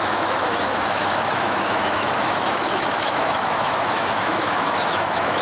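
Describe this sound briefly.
Steady outdoor background noise with faint, scattered bird calls.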